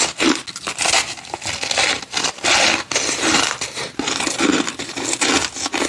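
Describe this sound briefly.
Biting and chewing a lump of purple crushed ice: dense crunching and crackling of the ice crystals breaking between the teeth.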